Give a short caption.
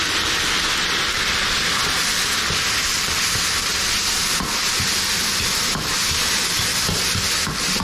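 Food frying in hot oil in a pan: a steady sizzle.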